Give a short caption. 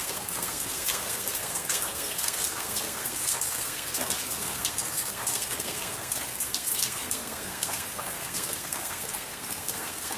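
Steady rain falling, a dense even patter of many small drops.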